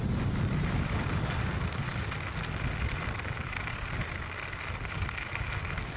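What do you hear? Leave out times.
Wind buffeting a helmet-mounted camera's microphone during a fast ski descent, a steady low rumble.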